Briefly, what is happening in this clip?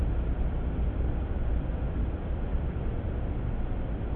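Many voices chattering at a ballpark.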